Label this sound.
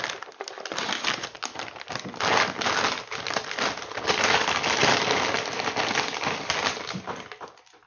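chip bag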